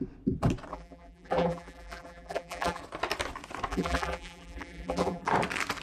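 A cardboard retail box being opened by hand, with its inner plastic tray and a plastic bag handled. The sound is irregular taps, scrapes and rustles of cardboard and plastic packaging.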